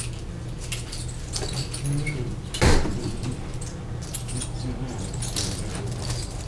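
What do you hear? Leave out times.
Metal chain rattling and jingling.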